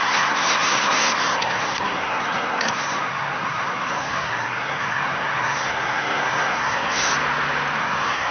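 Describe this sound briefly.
Carbon fishing pole rubbing and sliding through the angler's hands: a series of short scrapes with a few light knocks, over a steady hiss.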